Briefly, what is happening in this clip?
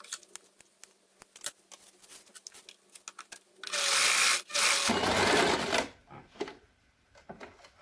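Janome electric sewing machine stitching in two runs.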